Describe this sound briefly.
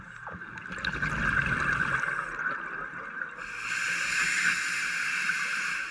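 A scuba diver breathing through a regulator underwater.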